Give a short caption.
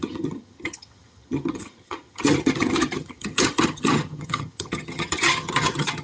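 Clear plastic parts of an Andrew James electric mandoline slicer being handled and fitted together: irregular clicks and knocks.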